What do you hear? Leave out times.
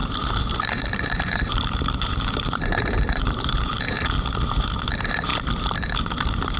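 Steady rushing noise of wind and heavy rain striking a camera mounted on the outside of a moving car, over a low rumble of the car and its tyres on the wet road.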